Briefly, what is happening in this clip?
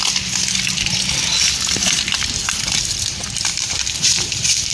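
Weak trickle of water from a garden hose splashing on an elephant being washed and spattering onto the wet ground: an even hiss with many irregular crackles and clicks.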